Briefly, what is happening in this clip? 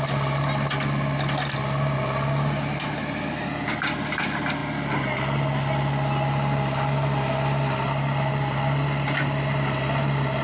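JCB 3DX backhoe loader's diesel engine running steadily under load while the backhoe digs and swings earth into a tipper truck.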